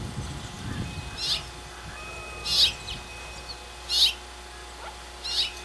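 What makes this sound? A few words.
parrot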